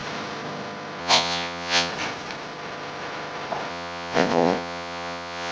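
Small cardboard box of alcohol wipes being handled in the hands: two light clicks about a second and two seconds in, then a louder double knock about four and a half seconds in, over faint room tone.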